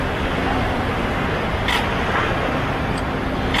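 Steady outdoor background noise with faint distant voices and two faint clicks, one in the middle and one near the end.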